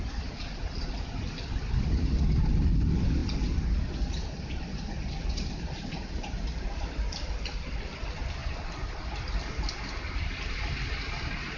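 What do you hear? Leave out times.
Heavy rain pouring steadily.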